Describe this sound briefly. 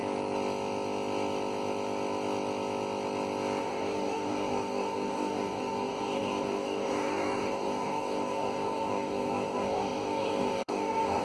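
Aquarium air pump humming steadily, a constant electrical drone made of several fixed tones.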